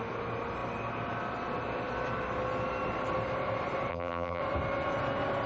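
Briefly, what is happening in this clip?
Seibu New 2000 series electric train running and gathering speed, heard on board. Its traction-motor whine, the chopper sound, rises slowly and steadily in pitch as several tones together, over the steady rumble of the wheels on the rails.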